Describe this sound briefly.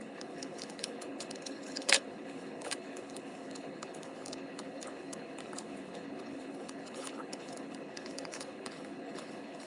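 Photocards being handled and slid into clear plastic binder sleeves: a steady run of light clicks, taps and rustles.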